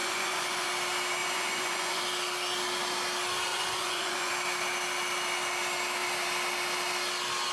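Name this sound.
hair dryer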